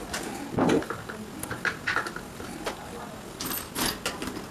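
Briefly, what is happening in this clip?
Handling noise from a metal electric fan motor being picked up and turned over on a workbench.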